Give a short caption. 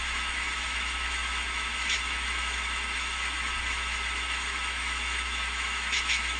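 Soundtraxx Tsunami2 sound decoder in an HO-scale diesel locomotive playing an idling diesel prime mover while the train line is charged with air.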